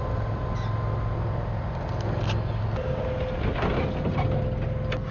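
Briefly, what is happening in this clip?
Farm machinery engine running steadily with a whining tone, over scattered clicks and rattles as the rye is unloaded.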